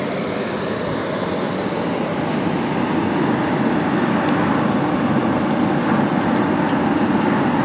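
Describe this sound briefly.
Hair dryer forcing air through a pipe into a coal fire in a roof-tile furnace.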